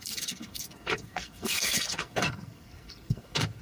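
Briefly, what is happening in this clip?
Small clicks and crackles of dry onion skin being peeled off with a knife.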